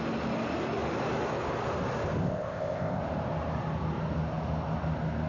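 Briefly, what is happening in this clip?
Diesel engine of a loaded logging truck and trailer running as it passes close and pulls away up the road: a loud, steady drone whose low note steps in pitch a few times.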